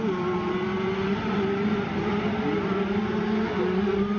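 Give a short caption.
A pack of classic 50cc two-stroke motocross bikes racing together, their engines giving a loud, steady high-revving drone.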